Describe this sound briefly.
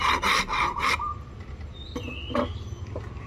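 Hand rasp scraping back and forth over a padauk wood hatchet handle in a fast, even run of strokes.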